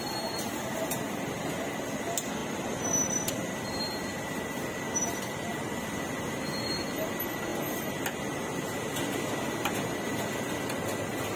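Busy street-food market ambience: a steady wash of background chatter and general noise, with a thin steady high tone and a few faint clicks.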